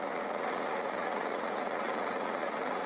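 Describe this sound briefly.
Karosa B941 articulated city bus engine running while the bus is under way, over steady road and drive noise.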